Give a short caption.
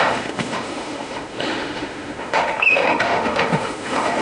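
Metal parts being handled as a BMX crank arm is threaded onto its spindle at the bottom bracket.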